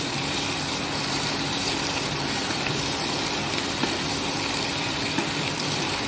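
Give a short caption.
Chilli garlic potatoes sizzling in sauce in a nonstick kadhai on high heat while a wooden spatula stirs and tosses them. A few sharp knocks of the spatula against the pan.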